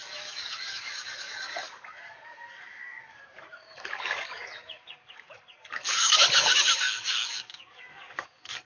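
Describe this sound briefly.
A hooked fish thrashing and splashing at the surface of a pond in several bursts.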